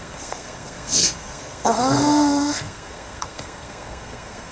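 A person's voice making wordless sounds: a short breathy hiss about a second in, then a held vocal tone of steady pitch lasting just under a second. A small click at the start and another a little later.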